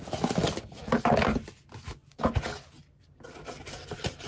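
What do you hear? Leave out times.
Unboxing handling sounds from a DJI Pocket 2 Creator Combo box: cardboard and paper rustling, with light taps and clicks as accessories are lifted out of a foam tray.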